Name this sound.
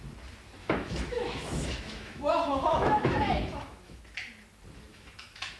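wrestling ring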